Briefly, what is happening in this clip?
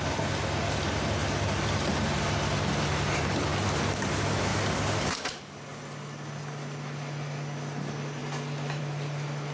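Gelato batch freezer running as it discharges gelato into a steel pan: a loud steady machine noise over a low hum.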